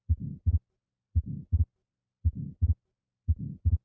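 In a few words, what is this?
heartbeat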